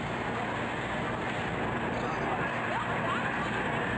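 Outdoor crowd ambience: a steady wash of many people talking at once, with a couple of brief rising tones about three seconds in.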